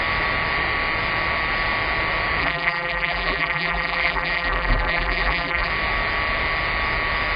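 Steady electrical hum and hiss with a thin, unchanging whine, and one small click about four and a half seconds in.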